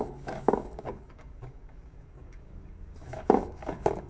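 Microfiber dusting glove wiping along window-blind slats: soft rubbing, with a few short knocks as the slats are pressed and shift.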